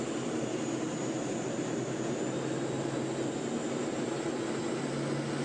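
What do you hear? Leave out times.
Steady engine and airflow noise inside a military training aircraft's cockpit in formation flight, with a thin high turbine whine that wavers slightly in pitch now and then.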